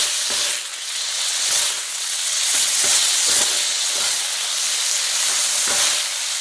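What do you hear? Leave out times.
Thin-sliced beef and garlic cloves sizzling on a hot flat griddle plate, with frequent clicks and scrapes of two spatulas turning and tossing the meat against the plate.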